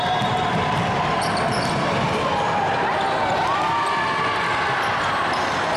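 Basketball game play: a basketball bouncing on the court amid a steady din of players' and spectators' voices.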